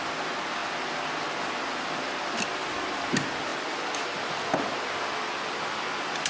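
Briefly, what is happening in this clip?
Steady hiss of background noise with a few scattered clicks and knocks as flexible PVC pipe and fittings are handled.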